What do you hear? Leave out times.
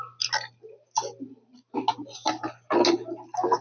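Spoon and fork clicking and scraping against a ceramic plate of rice in a string of sharp taps, with close-up eating sounds between the clicks.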